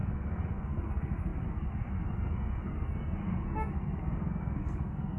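Motorcycle riding in traffic: steady wind rush with the Hero Xpulse 200 4V's single-cylinder engine running underneath, and a brief horn toot about four seconds in.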